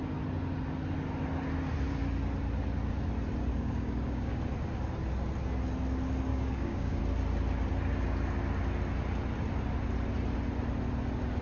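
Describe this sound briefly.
An ADL Enviro400 (E40D) double-decker bus heard from inside the passenger saloon while under way: a steady low engine and road drone with a humming tone that shifts pitch a few times as the bus changes speed.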